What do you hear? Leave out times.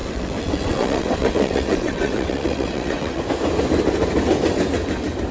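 A freight train's cars, covered hoppers and tank cars, rolling past close by, with a steady clickety-clack of steel wheels over the rail joints and a rumble that swells and fades as the cars go by.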